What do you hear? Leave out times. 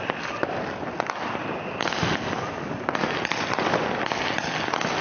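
Fireworks going off continuously: a ground-level firework battery fires shot after shot, with dense crackling and bangs.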